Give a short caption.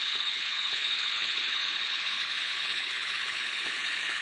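Hornby Sentinel model diesel shunter with a LokSound 5 sound decoder running with its wagons: a steady mechanical whirring hiss.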